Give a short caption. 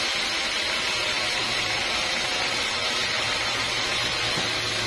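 Sawmill saw running steadily while it cuts a large teak log: a constant high-pitched machine noise with a faint low hum underneath.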